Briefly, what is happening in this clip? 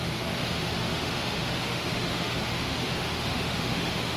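Steady rushing of circulating water with a low hum beneath it, from running saltwater aquarium pumps and filtration.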